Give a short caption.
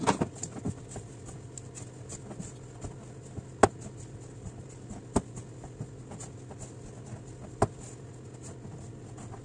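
Hands kneading crumbly dough in a glass mixing bowl.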